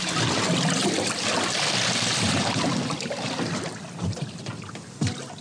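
Sea water lapping and splashing against a small boat's hull, louder for the first few seconds and then easing off. A single sharp knock about five seconds in.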